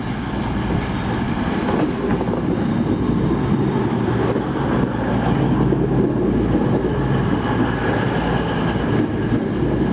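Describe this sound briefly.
Virgin Voyager diesel-electric multiple unit running into a station platform, its underfloor diesel engines giving a steady low hum.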